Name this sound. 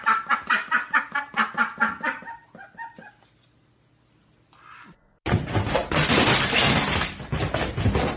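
duck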